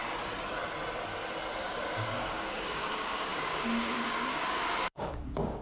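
Handheld hair dryer blowing steadily, a constant rush of air with a faint motor whine. It cuts off abruptly about five seconds in, and a single sharp click follows.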